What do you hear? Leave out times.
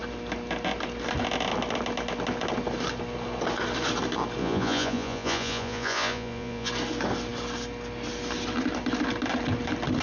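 Scattered clicks, taps and rustling as a motorcycle backrest and its luggage-rack mounting plate are handled, set against a rear fender and lifted off again, over a steady electrical hum.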